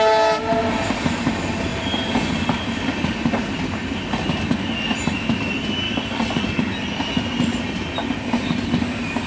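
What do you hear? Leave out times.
WDP4B diesel locomotive (EMD 16-cylinder two-stroke engine) running closer and louder as it approaches.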